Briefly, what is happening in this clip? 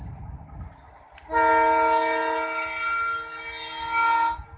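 Air horn of a WDP4D diesel locomotive sounding a chord of several tones.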